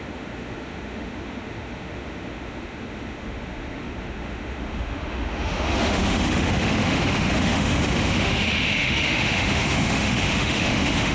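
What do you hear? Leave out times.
N700A shinkansen passing through the station non-stop at high speed, about 288 km/h on straight track.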